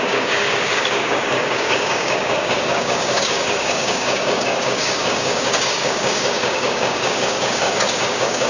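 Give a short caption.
Fully automatic wet-wipes folding and packaging line running, its mechanisms making a steady, rhythmic mechanical clatter.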